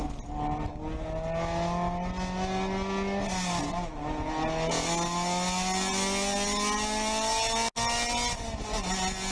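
Race car engine heard from inside the stripped, caged cockpit, pulling hard under acceleration: its pitch climbs steadily, drops at a gearchange about three and a half seconds in, then climbs again. A brief dropout comes about seven and a half seconds in, and near the end it switches abruptly to a lower, steady engine note.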